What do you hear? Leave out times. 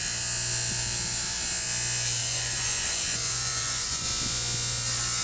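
Workshop power tools running, in several short clips cut one after another, each with its own steady machine noise and whine.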